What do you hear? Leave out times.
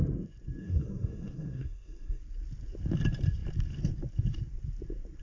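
Muffled underwater sound through an action camera's waterproof housing: irregular low rumbling from water movement, with scattered knocks and bumps as a speared fish is handled on the spear shaft and line.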